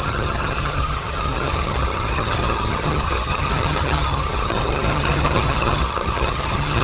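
Honda XR190L's single-cylinder four-stroke engine running steadily as the dirt bike rides over a rough, stony track, mixed with a steady rush of wind and road noise.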